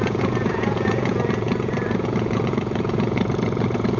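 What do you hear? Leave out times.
Riding lawn mower engine running steadily at low speed, without revving.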